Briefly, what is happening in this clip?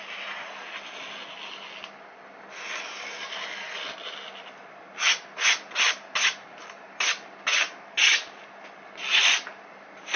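A kitchen knife slicing through a sheet of catalogue paper in a sharpness test.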